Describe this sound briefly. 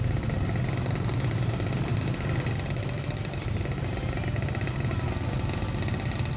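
ATV engine running steadily while riding along a dirt trail.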